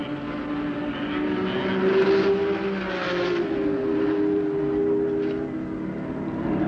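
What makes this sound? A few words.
race car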